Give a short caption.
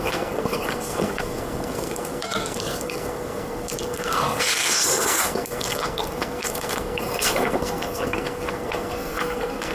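Close-up eating sounds: chewing and biting, with a wooden spoon clicking and scraping on a ceramic plate in many short, sharp strokes.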